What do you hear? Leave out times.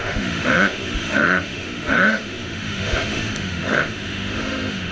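Motocross bike engine revving hard and easing off over and over, its pitch sweeping up and falling back many times as the rider works the throttle and gears around the track.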